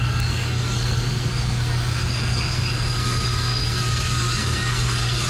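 A steady low mechanical hum with faint thin high tones over it.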